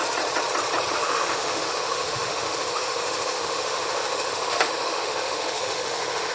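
A motor running steadily in the background, with two short knocks, one about four and a half seconds in and one near the end.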